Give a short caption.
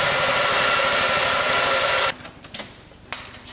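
Handheld hair dryer blowing, a steady rush of air with a motor whine, warming the adhesive for a bracket.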